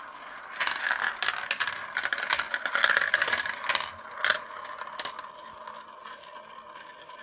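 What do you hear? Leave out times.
Glass marbles rolling and clattering through a clear plastic marble run.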